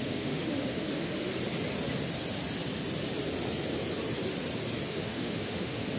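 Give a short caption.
Steady rushing of a small waterfall pouring into its pool.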